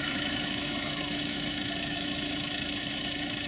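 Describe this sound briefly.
Two CFR Class 060-DA (LDE2100) diesel-electric locomotives approaching at a distance, their Sulzer diesel engines running with a steady hum.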